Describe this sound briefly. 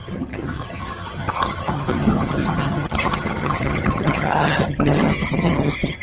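Water sloshing and slapping against the hull of a drifting boat, with scattered clicks and knocks from a spinning reel being handled.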